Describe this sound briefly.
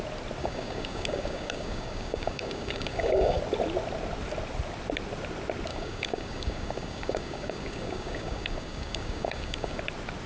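Underwater sound on a shallow rocky reef: many scattered sharp clicks and crackles over a low hiss, with a few louder gurgling swells of moving water.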